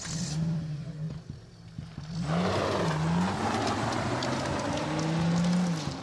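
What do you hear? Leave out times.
A car door slams shut.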